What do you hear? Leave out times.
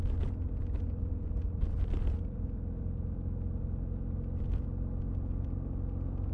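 A BMW R1250RS boxer-twin engine running under way, with a steady low rumble, heard from a recorder inside the rear seat bag.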